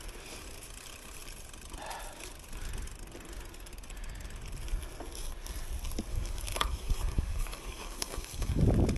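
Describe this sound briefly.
Gravel bike riding over a grassy forest trail: steady tyre noise with scattered clicks and rattles from the bike.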